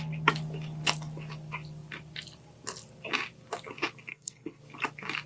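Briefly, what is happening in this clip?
Close-miked chewing of crispy battered spicy orange chicken: a run of wet smacks and crunchy clicks from the mouth.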